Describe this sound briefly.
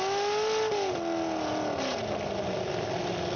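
Full-size demolition derby car's engine, heard right at its open exhaust stacks through the hood, revving hard and repeatedly in long rising and falling sweeps.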